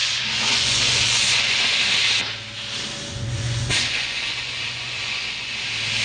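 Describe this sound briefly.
YesWelder Firstess MP200 plasma cutter torch hissing steadily as its arc cuts through 3/16-inch diamond plate steel, with a low hum underneath.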